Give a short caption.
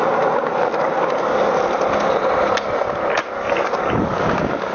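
Skateboard wheels rolling steadily on smooth concrete.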